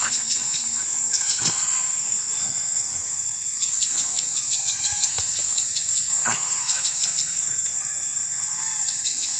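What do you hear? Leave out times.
Two puppies wrestling in play on grass, with faint growls and scuffling and a few short knocks.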